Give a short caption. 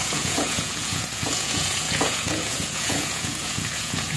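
Sliced cabbage, capsicum and carrot sizzling as they shallow-fry in hot oil in a pan.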